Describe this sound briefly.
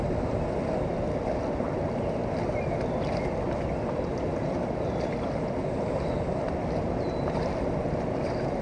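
Steady rush of a fast-flowing river, even and unbroken.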